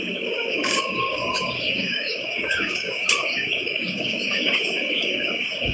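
A steady, high-pitched insect chorus, with a low rustling rumble underneath and a faint click about three seconds in.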